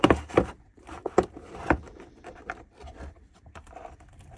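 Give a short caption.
Hard plastic O-ring assortment case being handled and opened on a metal workbench.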